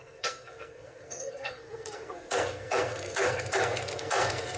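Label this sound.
hammer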